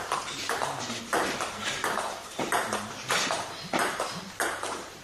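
Table tennis rally: the ball clicks off the bats and bounces on the table in a steady back-and-forth rhythm, about two sharp ticks a second.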